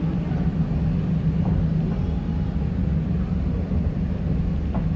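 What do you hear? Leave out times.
Moving heritage passenger train heard from inside the coach: a steady low rumble of wheels and running gear on the track, with a few faint clicks.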